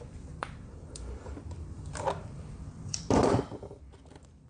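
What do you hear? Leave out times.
Scattered handling noises in an engine bay: sharp clicks, taps and rubs as the yellow-handled engine oil dipstick is drawn out and handled.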